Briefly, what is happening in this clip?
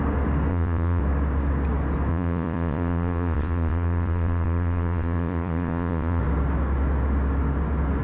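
Steady cabin noise of an Airbus A319 airliner in flight, heard from a window seat over the wing: an even rush of engine and airflow noise, heaviest in the deep low end, with a faint steady hum running under it.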